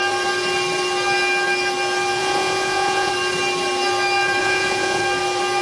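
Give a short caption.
CNC router spindle running with a steady high whine while its bit mills a round pocket into a wooden cutting board, with the rough noise of the cut.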